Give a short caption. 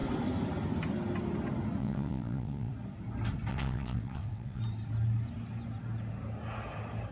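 Peterbilt 320 garbage truck's diesel engine running with a steady low hum.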